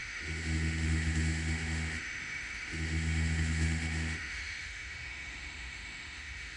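FK Irons Spectra Flux rotary tattoo pen with a 9-round liner, running at about six volts and buzzing in two short bursts of about a second and a half each as it lines into orange peel. It stops about four seconds in.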